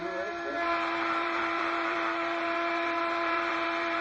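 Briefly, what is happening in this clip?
A steady electrical hum holding one pitch with a ladder of overtones, briefly dipping a few times. Faint conversation sits in the background.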